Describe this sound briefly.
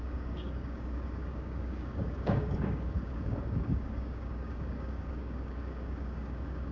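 Heavy diesel engine idling with a steady low drone.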